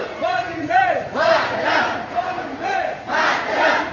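A crowd of marching schoolchildren and adults chanting slogans in unison, the rising and falling chanted phrases repeating about once a second.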